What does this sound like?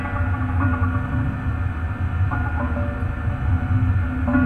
Soundscapes > Urban
AMBUrbn-Contact Mic Cell Phone Tower SoAM Sound of Solid and Gaseous Pt 1
contact, phone, technica, telephone